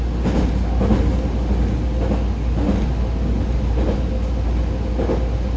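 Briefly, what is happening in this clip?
JR Kyushu 819 series DENCHA battery-electric train running at steady speed, heard from on board: a steady rumble of wheels on rail under a steady hum, with a few clicks from the track.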